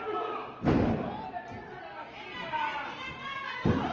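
Wrestlers landing on the wrestling ring's canvas: two heavy thuds, about a second in and again near the end, with voices calling out between them.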